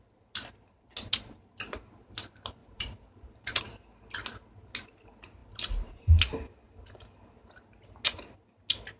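Hard sour gumballs being chewed: irregular sharp clicks and cracks, about one or two a second, with a dull thump a little past the middle.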